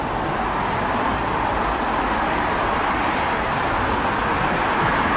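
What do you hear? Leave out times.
Jet noise from a Boeing 747-400 on final approach with gear down, its four Rolls-Royce RB211 engines growing louder as it nears.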